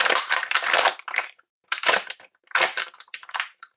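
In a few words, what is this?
paper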